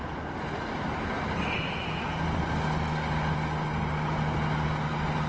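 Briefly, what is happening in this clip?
Heavy diesel trucks hauling oversize loads passing close by, their engines running steadily with a low pitch that changes from one shot to the next, over tyre and road noise.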